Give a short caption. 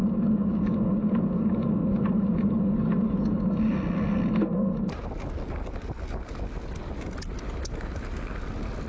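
Mountain bike rolling fast on a dirt and gravel track: a steady tyre hum with many small clicks and rattles from stones and the bike, and wind on the microphone.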